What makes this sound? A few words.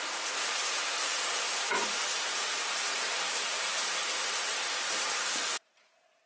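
hiss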